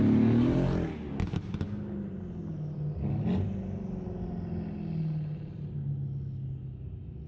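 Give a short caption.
Mercedes-Benz E63 AMG's twin-turbo V8, breathing through downpipes, a custom X-pipe and exhaust cutouts, accelerating hard.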